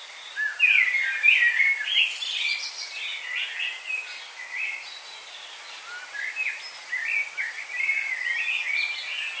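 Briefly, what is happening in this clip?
Small birds chattering in waves of quick, high overlapping chirps, over a faint steady outdoor hiss.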